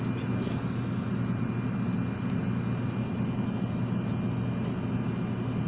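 Steady low machine hum that holds at one pitch, with a faint thin high tone above it.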